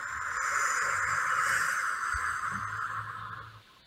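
A long, slow exhale blown out through the mouth: a steady breathy hiss that fades out near the end. It is the counted out-breath of a square-breathing exercise.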